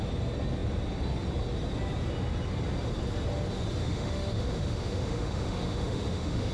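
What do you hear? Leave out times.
Escalator running.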